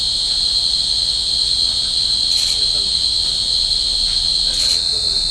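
Steady high-pitched insect chorus droning on without a break, with a few faint ticks.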